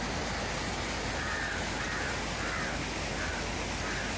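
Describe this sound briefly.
Stream rushing over rocks in small rapids.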